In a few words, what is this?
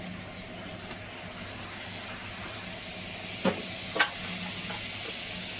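frying pan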